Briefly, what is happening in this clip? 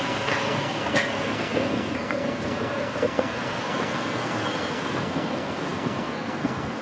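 Electric train passing over a level crossing.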